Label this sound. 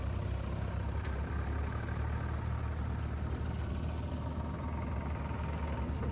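tractor engine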